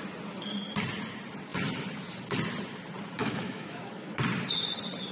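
Basketball dribbled on a gym floor: five sharp bounces a little under a second apart, then a few short high squeaks near the end, the kind basketball shoes make on a hardwood court.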